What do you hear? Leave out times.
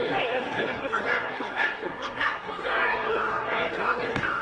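Footballers shouting and calling to each other on the pitch, with a few sharp thuds of the ball being kicked.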